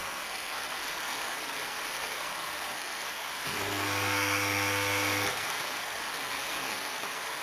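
The stripped Danfoss Maneurop MTZ100 compressor motor is switched on and gives a loud, steady electrical hum for about two seconds without turning: the motor is stalled, lacking the torque to start. A steady hiss of rain runs underneath.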